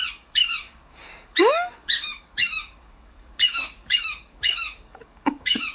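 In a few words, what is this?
squeaky toy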